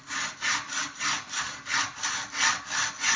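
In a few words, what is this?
hacksaw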